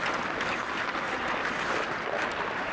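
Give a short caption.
Hockey skate blades scraping and hissing on the ice, mixed with frequent sharp clacks of sticks on pucks, in a large arena.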